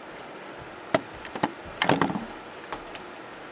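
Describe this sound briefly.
HO scale model covered hopper cars rolling along the track, their wheels clicking and rattling irregularly over a steady rolling hiss.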